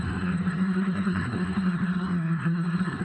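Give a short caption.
DJI F450 quadcopter's four electric motors and propellers humming steadily in flight, heard close up from the camera on board.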